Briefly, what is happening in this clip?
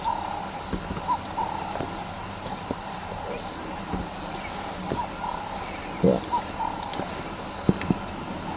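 Insects chirping.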